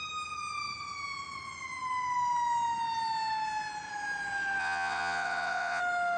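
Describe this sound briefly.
Fire truck siren, first winding down over a heavy engine rumble that breaks off abruptly.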